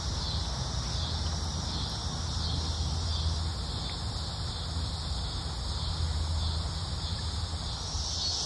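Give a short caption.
Insects buzzing in an even, fast-pulsing high chorus, with a low rumble underneath.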